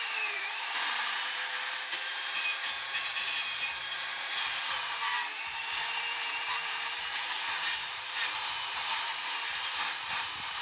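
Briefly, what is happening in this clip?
Power saw cutting into a tree trunk, its motor running steadily and dipping in pitch each time it bogs under load in the wood.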